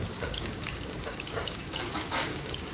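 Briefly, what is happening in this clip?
Pork embutido and bacon sizzling steadily in a frying pan of bacon fat.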